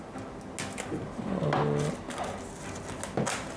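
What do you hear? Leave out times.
Clear plastic shrink-wrap being peeled and pulled off a cardboard product box: crinkling with a few sharp crackles.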